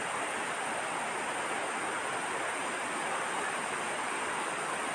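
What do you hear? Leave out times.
Small waterfall cascading over rock ledges: a steady, unbroken rush of falling and splashing water.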